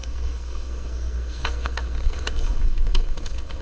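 Computer keyboard keys tapped in an irregular run of sharp clicks starting about one and a half seconds in, over a low steady hum.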